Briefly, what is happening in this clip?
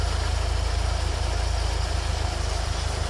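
Off-road vehicle engine idling, a steady low rumble.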